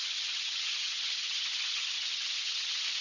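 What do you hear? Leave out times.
Steady hissing road noise of a vehicle driving on a gravel highway.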